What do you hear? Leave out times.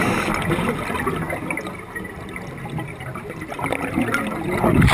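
Scuba diver breathing underwater through a regulator.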